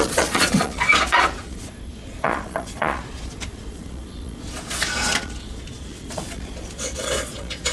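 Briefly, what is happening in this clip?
Irregular metallic clinks and clanks of steel hardware as nuts and bolts are fitted by hand to a transmission cross member and transmission mount.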